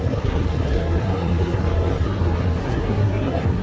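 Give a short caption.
Passenger train under way, heard from an open carriage door: a steady deep rumble of the carriage running on the track, with wind buffeting the microphone.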